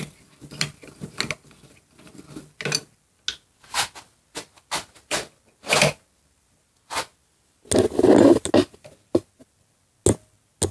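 Scattered light metal clicks and taps of a socket, bolts and small parts being handled and fitted on a VW 09G transmission valve body, with a louder clatter about three quarters of the way through and two sharp clicks near the end.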